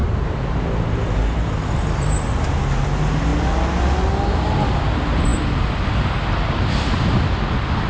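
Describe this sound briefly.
Road traffic: engines idling and running in a queue of cars.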